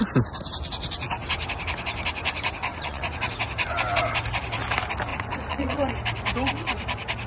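A dog panting rapidly and evenly close to the microphone, with a low steady drone underneath and faint pitched voices in the distance.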